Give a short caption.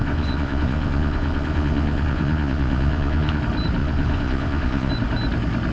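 Bass boat's outboard motor running under way with a steady rush of wind and water.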